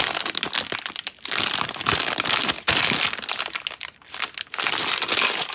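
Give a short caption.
Clear plastic zip bags crinkling and rustling as gloved hands take them out and open them, in long stretches with short pauses. There are three brief soft knocks along the way.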